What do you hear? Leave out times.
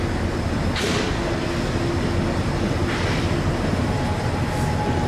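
Train of passenger coaches rolling slowly through a station: a steady rumble of wheels with irregular clicks over rail joints and a few brief wheel squeals.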